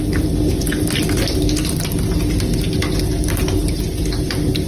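Thick tomato sauce pouring from a pot over meatballs and potato wedges in a glass baking dish: faint, scattered wet clicks and soft splats over a low steady hum.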